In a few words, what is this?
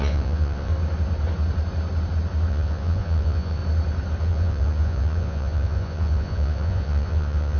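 diesel locomotive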